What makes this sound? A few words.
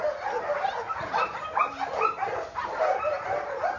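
dogs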